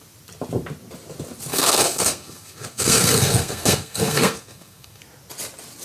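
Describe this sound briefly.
Cardboard shipping box being slit with a bayonet blade and torn open by hand in several rough rips.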